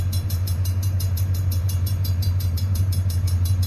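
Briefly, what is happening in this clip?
Approaching freight train's diesel locomotive, its engine a steady low drone that grows slowly louder as it nears.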